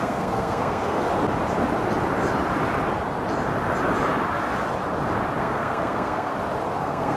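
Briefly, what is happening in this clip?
Loud, steady outdoor background noise with indistinct voices mixed in.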